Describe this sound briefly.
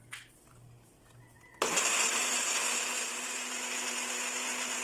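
Black+Decker countertop blender running, puréeing chilies, onion, garlic and lemongrass with water into a curry paste.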